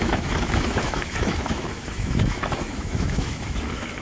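Ibis Ripmo mountain bike rolling fast down a dirt singletrack: tyres on dirt with scattered small clicks and rattles from the bike, under heavy wind noise on the camera microphone.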